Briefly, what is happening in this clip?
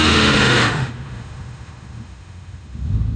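A 2014 GMC Sierra pickup doing a burnout: the engine revs hard, its pitch rising and falling several times, over the hiss of the spinning rear tyres.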